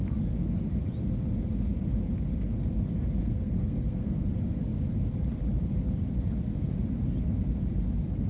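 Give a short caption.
Steady low cabin rumble inside an Airbus A320neo descending on final approach with flaps out, with a faint steady hum running underneath.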